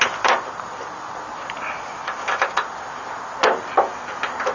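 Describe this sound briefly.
Irregular metal-on-metal clicks and taps from a folding Torx key set turning the bolt on a pickup tailgate's strap bracket, the spare keys rattling in the handle, over a steady low hiss.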